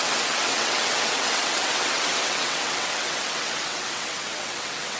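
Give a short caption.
Steady rushing of wind and the sea washing along the side of a cruise ship under way on the open ocean, swelling and easing slowly.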